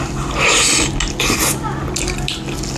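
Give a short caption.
A person biting and chewing braised pork trotters, with irregular bursts of mouth noises and small clicks, over a steady low hum.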